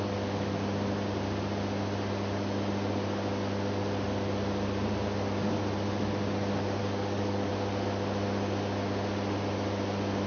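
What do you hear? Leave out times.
Small water pump running steadily, feeding couplant water through a tube onto the test part: a constant low electrical hum with a hiss.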